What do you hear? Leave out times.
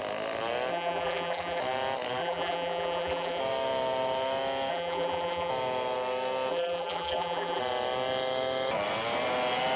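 Stihl 070 two-stroke chainsaw running at full throttle while cutting through a large bengkirai hardwood log. Its engine pitch wavers up and down as the chain loads in the wood.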